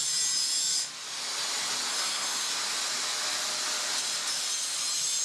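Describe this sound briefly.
Electric angle grinder grinding steel: a loud, steady, high grinding hiss of the spinning disc on metal, broken by a few short dips.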